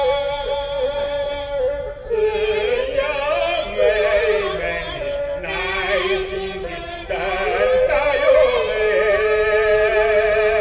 Penglai Park, Shanghai - singing
Walking through the park, A middle-aged are singing, Binaural recording, Zoom H6+ Soundman OKM II
26 November 2013, 16:58